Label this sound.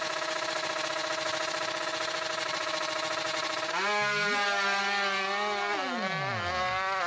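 motorcycle engine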